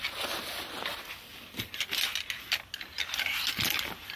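Folding camping chair being pulled from its fabric storage bag: rustling of the bag, with a few sharp clicks and light rattles of the chair's frame poles from about halfway through.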